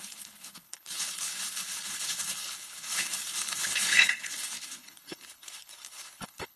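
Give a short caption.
Plastic bag crinkling as frozen ume plums are tipped out of it into a large glass jar, the fruit tumbling in with a few sharp knocks.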